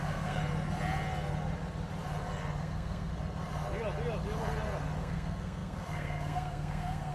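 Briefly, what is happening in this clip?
A truck engine idling steadily.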